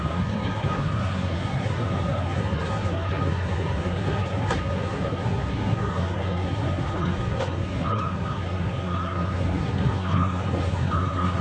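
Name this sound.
excavator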